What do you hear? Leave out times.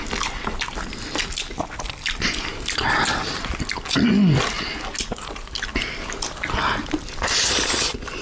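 Close-up mukbang eating sounds: wet chewing and lip smacks with many small clicks, and fingers mixing rice on a stainless steel plate.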